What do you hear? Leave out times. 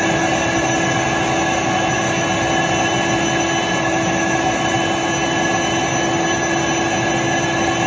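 Upright vacuum cleaner switched on.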